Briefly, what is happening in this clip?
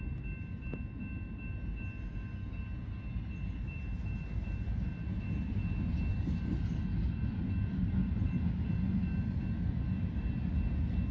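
Freight train cars rolling past at a grade crossing.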